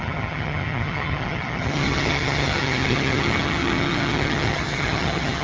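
Steady outdoor background rumble and hiss that swells slightly about one and a half seconds in, with a faint hum in the middle.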